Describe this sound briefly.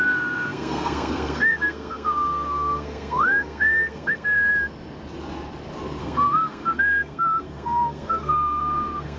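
Freight train rolling past close by with a steady low rumble.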